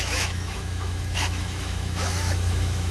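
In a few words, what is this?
power drill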